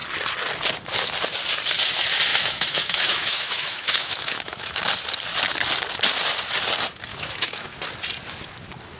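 Aluminium foil being pulled out and smoothed flat by hand, crinkling loudly with many sharp crackles. It quietens to a few faint crinkles about six and a half seconds in.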